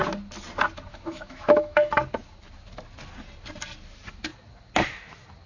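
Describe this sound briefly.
Repeated sharp strikes of a blade chopping bamboo stakes.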